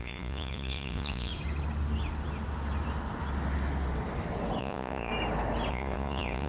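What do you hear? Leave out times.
Songbirds chirping over and over, in short repeated calls.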